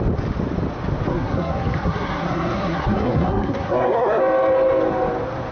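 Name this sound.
horn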